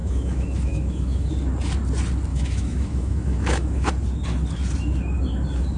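Potting soil rustling and crunching as gloved hands press lemongrass stalks into a pot, in a few short scrapes about one and a half and three and a half seconds in, over a steady low rumble.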